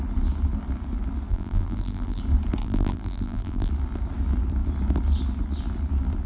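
Steady low rumble and irregular knocking and rattling from a bicycle rolling over brick paving, picked up by a GoPro mounted low on the bike. Short high chirps come and go above it.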